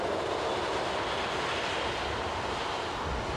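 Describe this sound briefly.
Jet engine noise of a Boeing 747-400 freighter's four turbofans on final approach.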